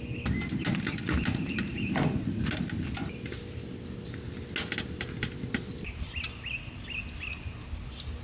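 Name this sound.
wood stove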